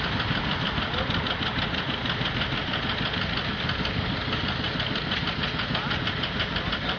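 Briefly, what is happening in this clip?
Two-cylinder John Deere tractor engine running with an even, rapid beat.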